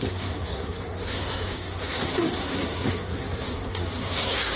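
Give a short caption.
Clothes being pushed into the plastic tub of a collapsible mini washing machine: fabric rustling with scattered knocks and clicks against the plastic.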